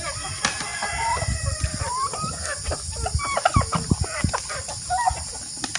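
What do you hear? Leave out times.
A flock of free-range chickens clucking and calling as they crowd round fresh feed.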